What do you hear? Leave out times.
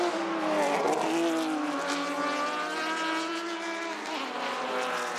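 Several TC Bonaerense race cars with inline-six engines running at full throttle past the track, their overlapping engine notes repeatedly rising and falling in pitch as they accelerate and go by.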